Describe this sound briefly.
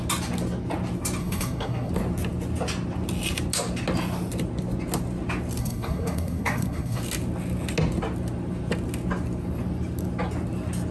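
Plastic trim-removal tools prying at a chrome bowtie emblem stuck to a vehicle's painted body: irregular sharp clicks and taps of plastic on plastic over a steady low hum.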